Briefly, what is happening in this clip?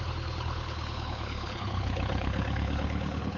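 Oil-well pumpjack's drive engine running steadily with a fast, even low beat.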